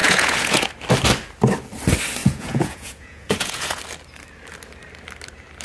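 Clear plastic bags crinkling as bagged cables and parts are handled, with a few sharp light clicks among the rustle, dying down to near quiet for the last couple of seconds.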